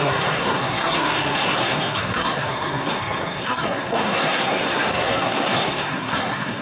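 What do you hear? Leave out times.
Automatic brick force wire mesh welding machine running.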